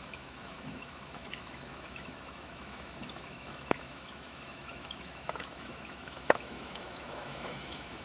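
Ceramic cat drinking fountain running: a thin pump-fed stream of water trickling steadily from its spout into the water in the bowl. Two sharp clicks stand out, about four seconds in and again about two and a half seconds later.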